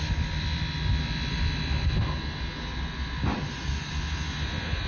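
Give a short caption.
Steam locomotive standing with steam up: a steady hiss and a low buzzing hum, with scattered short knocks.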